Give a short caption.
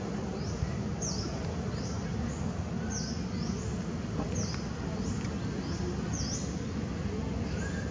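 Birds chirping.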